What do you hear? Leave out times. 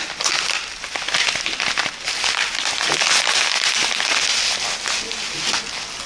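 Plastic tobacco pouch crinkling as loose cut tobacco is shaken and poured out of it onto a wooden table, with irregular sharp crackles throughout.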